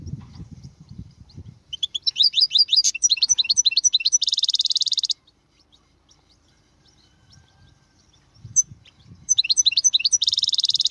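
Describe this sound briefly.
European goldfinch singing: bursts of rapid, high twittering trills with dense buzzy stretches, in about six phrases separated by short pauses.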